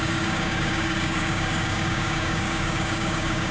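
Mazda CX-5's four-cylinder Skyactiv-G petrol engine idling steadily, heard from the open engine bay.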